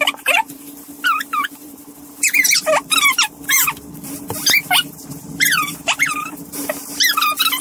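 Blue rubber gloves squeaking as they spread and rub oil into a spalted maple board: many short squeaks that slide up and down in pitch, over a steady low hum.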